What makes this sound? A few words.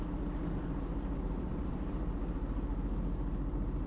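jet ski engine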